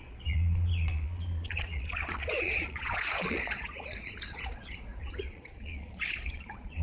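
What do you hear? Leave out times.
Swimming-pool water splashing and sloshing against a phone microphone as it goes under the surface, with muffled underwater sound.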